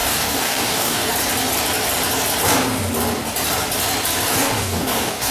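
427 cubic-inch Windsor-based small-block Ford V8 running on an engine dyno through open long-tube headers, swelling louder and deeper about two and a half seconds in and again about four and a half seconds in. It is being run under high vacuum as a smoke check, to verify there is no oil smoke after testing.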